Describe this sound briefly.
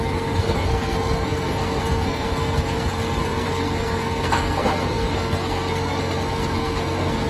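An engine running steadily, with a constant hum held at one pitch over a low rumble.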